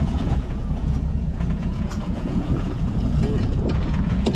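A fishing boat's motor running steadily at low revs, a constant low rumble mixed with wind and choppy-sea noise, with a few faint knocks.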